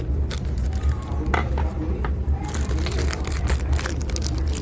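Plastic courier packet crinkling and crackling as hands twist and pull it open, the crackle densest from about two and a half seconds in. A steady low hum runs underneath.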